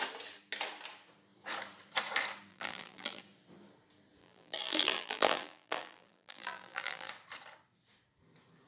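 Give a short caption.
Metal kitchen utensils (knives, tongs, a wire strainer, mixer beaters) clattering and rattling in irregular bursts with short pauses as they are taken out of a crowded drawer and set down on the counter.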